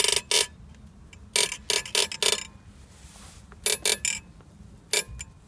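Hand tools on engine mount bolts: a ratchet wrench clicking fast for a moment at the start, then short sharp metallic clicks and clinks of a socket and beam-type torque wrench being fitted and worked. The clicks come bunched between about one and a half and two and a half seconds in, and again around four seconds in.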